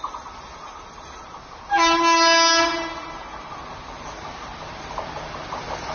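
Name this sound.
train horn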